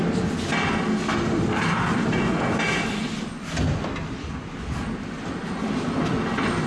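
Stripped car body being pushed by hand across the shop floor: a steady rolling rumble with several clunks and rattles from the loose shell.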